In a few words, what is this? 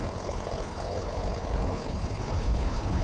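lawn mower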